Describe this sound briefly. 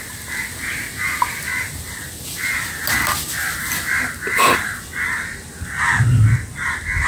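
Crows cawing over and over in short calls.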